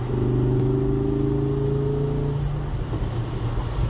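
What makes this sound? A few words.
car engine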